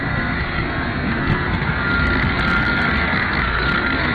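Jet engines of a Boeing 747 Shuttle Carrier Aircraft running as it taxis: a loud, steady rumble with a high whine on top that grows stronger about two seconds in.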